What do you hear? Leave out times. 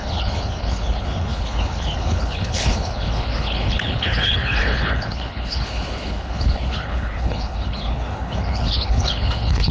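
Horse's hoofbeats on a sand arena surface, soft and distant, with birds singing and a steady low rumble.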